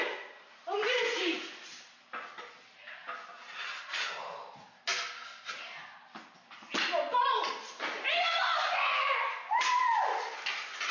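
Floor hockey on a hard tiled floor: sharp clacks of hockey sticks hitting a ball and the floor, about five times, with boys' shouts and exclamations between and over them.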